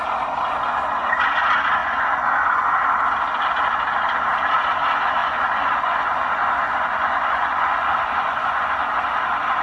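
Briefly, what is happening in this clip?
Onboard LokSound decoder of a ScaleTrains ES44 GEVO model locomotive playing its diesel prime-mover sound after start-up, heard through the model's small speaker as a steady engine run.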